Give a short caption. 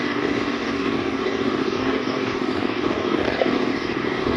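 Large V-twin adventure motorcycle engine running steadily at low revs as the bike rolls slowly over a gravel track, with loose stones crunching and clattering under the tyres.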